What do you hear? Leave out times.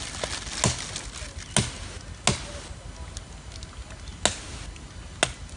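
Dry twigs and stems snapped by hand: about a dozen sharp, separate cracks at irregular intervals.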